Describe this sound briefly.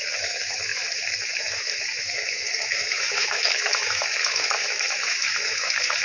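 Breadcrumb-coated fish fillets deep-frying in hot oil, a steady sizzle full of fine crackles.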